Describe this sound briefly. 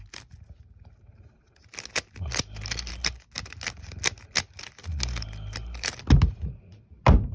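Plastic 3x3 speed cube being turned fast: rapid runs of clicking and clacking from the layers.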